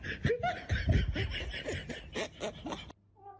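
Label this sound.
cat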